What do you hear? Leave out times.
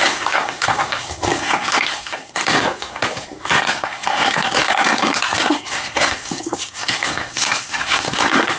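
Foil-lined paper ration bag being pulled open and handled, crinkling and rustling irregularly.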